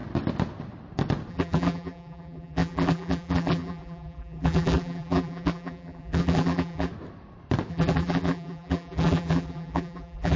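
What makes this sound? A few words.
fireworks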